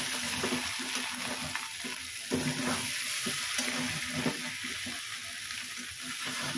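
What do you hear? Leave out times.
Thin-cut potatoes frying in oil in a heavy-bottomed kadhai, sizzling steadily, while a metal spatula stirs and scrapes them around the pan with frequent clinks and scrapes.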